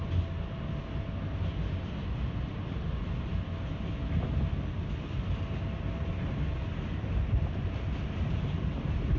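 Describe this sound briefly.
An R160 subway train running at speed on elevated track, heard from inside the front car: a steady rumble of wheels on rail with occasional sharp clacks.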